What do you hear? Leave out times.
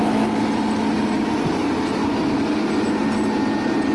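Heavy tractor engine running steadily under load while pulling a spiked-wheel root-clearing implement through the soil. The sound shifts abruptly several times.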